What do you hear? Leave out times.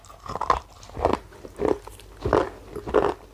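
Close-up crunchy biting and chewing of a hard, brittle grey slab.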